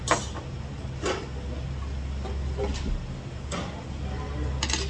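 Metal chopsticks and spoon clinking against a stainless steel bowl while eating: several separate sharp clinks, over a low steady hum.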